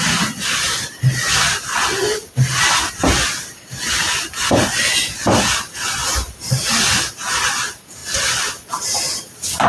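Ab roller wheel rolling and rubbing on a foam exercise mat during rollouts, in short repeated strokes. A sharper knock comes near the end.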